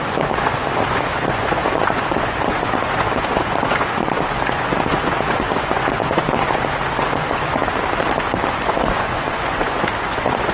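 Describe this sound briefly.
Rainwater drops falling onto surfaces after heavy rain: a dense, irregular scatter of sharp drips over a steady hiss.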